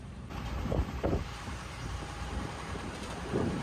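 Busy city road traffic: a steady rumble of engines and tyres, swelling louder about a second in and again near the end.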